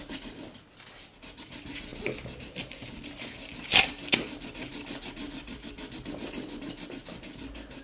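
A pen scribbling on paper in quick back-and-forth strokes while a drawing is being coloured in. Two sharp knocks come about four seconds in.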